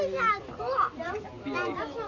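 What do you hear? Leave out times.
Children's voices chattering and calling out, high and overlapping.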